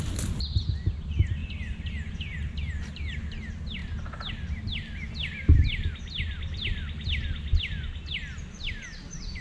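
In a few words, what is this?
bird, footsteps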